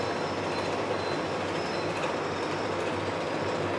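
Cabin noise inside a London Underground Central Line 1992 Stock train rolling slowly along the platform as it comes to a stop: a steady rumble of wheels and running gear, with faint high squealing tones that come and go.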